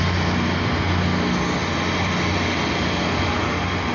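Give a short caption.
MBTA diesel commuter rail train approaching slowly, giving a steady low hum.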